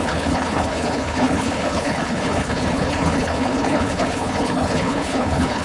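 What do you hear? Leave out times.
Metal-working lathe running steadily, a continuous even machine hum from its motor and drive.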